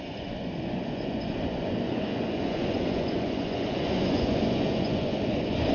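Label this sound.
ocean waves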